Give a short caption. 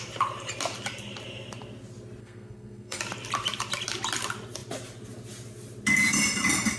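A spoon stirring and tapping inside a plastic cup, giving scattered light clicks.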